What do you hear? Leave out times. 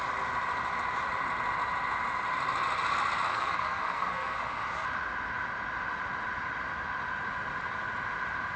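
Sound-equipped HO scale model diesel locomotive's engine sound running steadily from its small onboard speaker, with three short hisses along the way.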